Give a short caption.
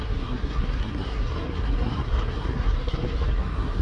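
Steady wind rush on the camera microphone and tyre rumble from a gravel bike being ridden.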